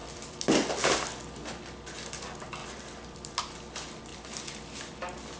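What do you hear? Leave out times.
Tissue paper and paper shred rustling and crinkling as cardboard boxes are pushed into a plastic basket.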